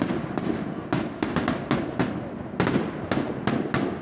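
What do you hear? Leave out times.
Daytime aerial fireworks display: single shell bursts.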